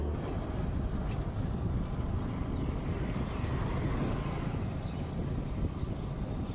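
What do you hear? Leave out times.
Roadside traffic noise with a motor vehicle's engine running.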